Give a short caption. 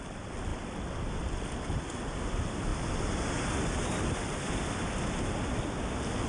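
Whitewater rushing and churning around a kayak running a river rapid, heard close on the kayak camera's microphone with a low rumble.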